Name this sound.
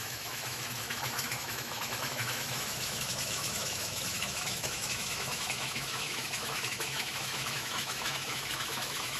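water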